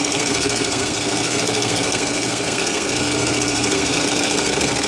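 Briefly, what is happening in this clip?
Singer Heavy Duty electric sewing machine running at a steady speed, sewing a zigzag stitch, with a fast, even rhythm of needle strokes.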